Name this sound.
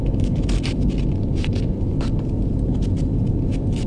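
paper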